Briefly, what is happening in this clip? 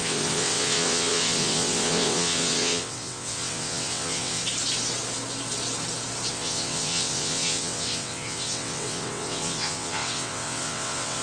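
Water spraying from a hansgrohe three-mode hand shower onto the inside of a bathtub, a steady hiss.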